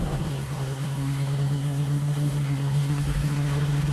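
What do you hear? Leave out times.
Tarot 680 Pro hexacopter's electric motors and propellers humming steadily, heard from a camera on board the drone.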